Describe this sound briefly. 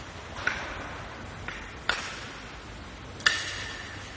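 Sharp metal clinks and taps, about a dozen spread irregularly, some with a brief ring: steel bracket plates and a roller frame knocking against the floor jack's steel frame as they are shifted into place.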